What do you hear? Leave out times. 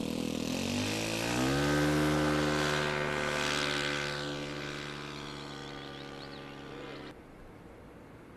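Piston engine of a large radio-controlled model warbird running.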